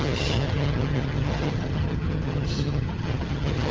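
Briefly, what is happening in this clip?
Double-stack intermodal well cars of a freight train rolling past: a steady rumble and clatter of steel wheels on rail, with wheels clicking over rail joints.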